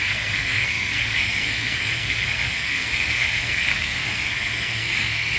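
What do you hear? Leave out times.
TIG welding arc on carbon steel pipe during the hot pass at 130 amps.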